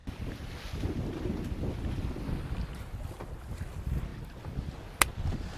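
Wind buffeting the microphone over the rush of sea water along the hull of a sailboat under way in fresh wind, with one sharp click about five seconds in.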